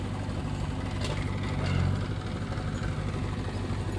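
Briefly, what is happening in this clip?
JCB 3DX backhoe loader's diesel engine running.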